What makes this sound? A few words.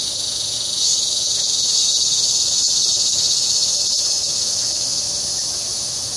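insects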